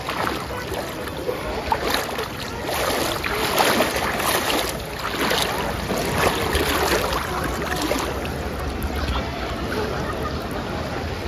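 Seawater washing and splashing in the shallows, irregular surges over a steady low rumble.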